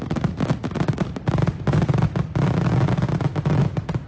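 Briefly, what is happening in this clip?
Fireworks barrage: shells bursting in rapid, overlapping succession, a near-continuous run of booms and crackles.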